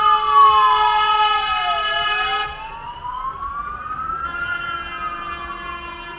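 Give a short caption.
Fire engine siren in slow wail mode.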